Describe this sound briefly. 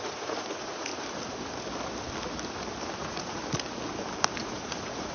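Heavy rain falling steadily.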